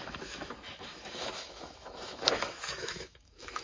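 Sheets of old paper rustling and crackling as they are handled and turned over by hand, with one sharp paper snap a little past halfway.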